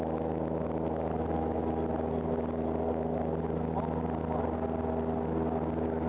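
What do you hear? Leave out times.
A Cessna 172's piston engine and propeller heard from inside the cockpit in flight: a loud, steady drone at a constant pitch.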